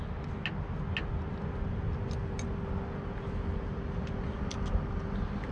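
Scattered light clicks and ticks of bolts and a hand tool on the metal latch mechanism of a skid steer's glass door, over a steady low rumble with a faint steady hum.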